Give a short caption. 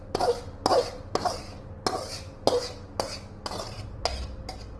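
A metal spoon scraping and knocking the inside of a metal wok to get the last of the thick sauce out.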